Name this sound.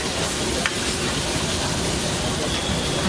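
frying pan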